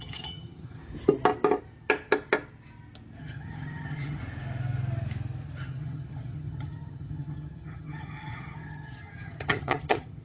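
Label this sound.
rooster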